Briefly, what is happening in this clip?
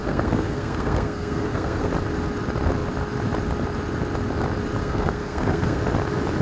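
Bixler 2 RC plane's brushless electric motor and pusher propeller running steadily in flight, a constant whine over a rushing, fluttering noise of air on the onboard camera.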